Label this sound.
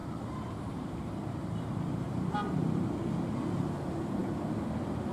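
traffic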